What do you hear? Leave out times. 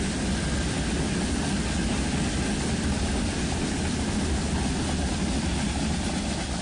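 Freight train wagons (tank cars, boxcars and gondolas) rolling past close by: a loud, steady rumble of wheels on rails.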